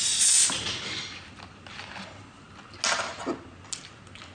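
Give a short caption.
Close-miked wet chewing, biting and smacking of soft stewed pork fat and noodles.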